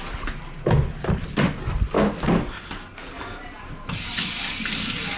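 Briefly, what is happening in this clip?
A few quick knocks and clatters.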